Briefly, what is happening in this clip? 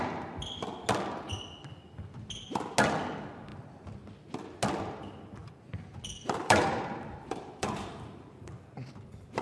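A long squash rally on a glass court.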